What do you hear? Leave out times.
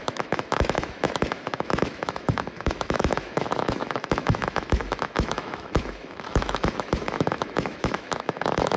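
Fireworks display.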